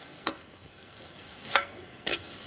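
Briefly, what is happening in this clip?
Chopped small onions and green chillies sizzling in oil in a black iron kadai over a wood fire.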